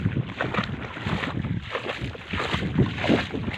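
Steps sloshing through shallow water and mud, coming in uneven surges, with wind buffeting the microphone.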